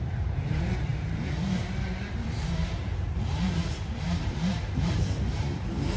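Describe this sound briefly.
Dirt bike engines revving.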